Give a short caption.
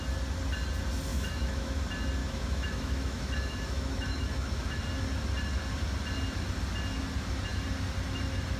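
Amtrak passenger train passing close behind diesel locomotives: a low engine rumble and wheel and rail noise.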